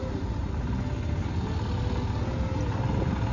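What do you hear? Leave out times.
Royal Enfield Himalayan's single-cylinder engine running steadily while the motorcycle is ridden along the road, with wind rumbling over the handlebar-mounted microphone.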